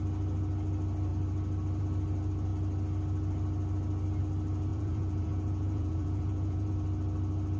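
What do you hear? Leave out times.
Miele W1 front-loading washing machine running with a steady, deep hum that does not change.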